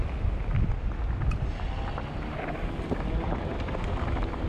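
Wind buffeting the action camera's microphone as a Kona Process 134 mountain bike rolls fast down a loose gravel track. Tyres crunch over the gravel, and many small clicks and rattles come from stones and the bike.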